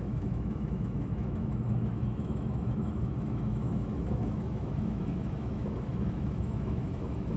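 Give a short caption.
Steady running noise of an SBB Re 420 electric locomotive, heard from inside its driver's cab while the train is under way: a constant low rumble and hum with no distinct wheel clicks.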